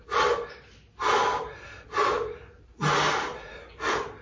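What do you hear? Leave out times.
A person's hard, rhythmic breathing while exercising.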